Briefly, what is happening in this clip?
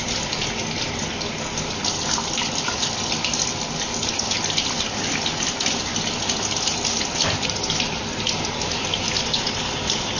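Handheld shower sprayer running water over wet hair and splashing into a salon shampoo basin, a steady hiss, while gloved fingers work through the hair.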